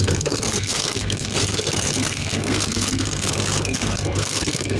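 Clear plastic wrapping on a packaged fitness ball crinkling and crackling as it is handled, in irregular bursts. A low steady hum runs underneath.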